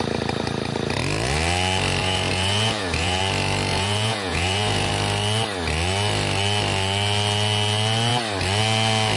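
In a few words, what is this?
chainsaw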